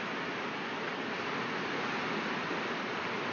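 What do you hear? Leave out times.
Sea water washing on the shore, a steady even hiss without separate breaking waves.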